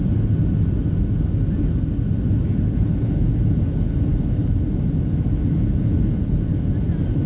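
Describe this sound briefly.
Steady, loud cabin drone of a Boeing 737-700 in its climb after takeoff: engine and airflow rumble from a seat over the wing. A faint, thin, steady high tone runs above it.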